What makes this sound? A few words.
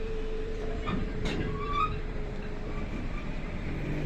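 electric train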